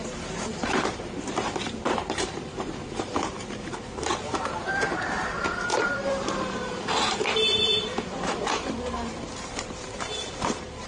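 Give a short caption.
Cardboard box and paper inner packaging being handled and opened by hand: scattered taps, rustles and scrapes.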